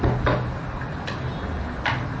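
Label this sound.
spoon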